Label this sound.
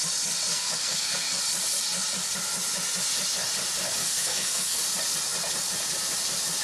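steam locomotive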